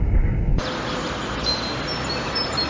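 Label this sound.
ambience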